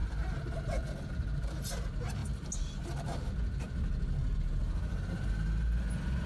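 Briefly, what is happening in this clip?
Small kei vehicle engine running at low speed as it drives slowly, a steady low rumble.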